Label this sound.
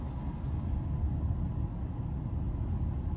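car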